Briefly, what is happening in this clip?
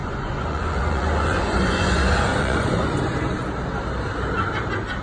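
Road traffic noise.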